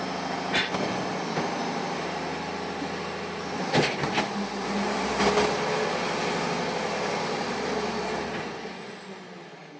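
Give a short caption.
Front-loader garbage truck working a steel dumpster.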